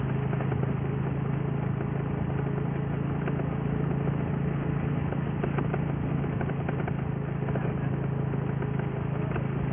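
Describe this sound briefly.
Motor scooter engine running steadily under way.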